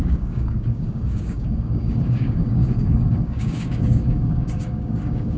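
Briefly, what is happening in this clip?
Inside an electric commuter train running between stations: a steady low rumble of wheels on track that swells and eases, with scattered clicks and a faint steady high whine.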